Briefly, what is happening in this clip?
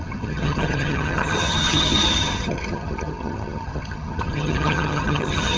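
Scuba diver breathing through a regulator underwater.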